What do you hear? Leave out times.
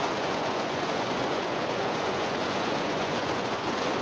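Wind rushing over the microphone of a camera moving at speed along a road.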